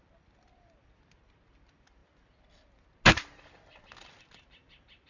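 A single sharp crack of an air rifle shot about three seconds in, followed by a quick run of wing flaps, about six to eight beats, as a bird takes off.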